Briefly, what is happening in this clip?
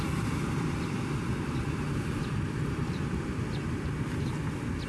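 KCIC400AF high-speed comprehensive inspection train rolling past under its own electric power: a steady low rumble of wheels on rail with a faint steady high tone.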